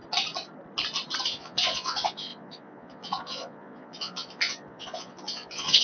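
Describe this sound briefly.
Typing on a computer keyboard: quick, irregular runs of keystrokes with short pauses between them.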